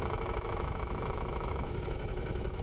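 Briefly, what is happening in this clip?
Yamaha motorcycle engine running as the bike is ridden, with wind noise on the microphone.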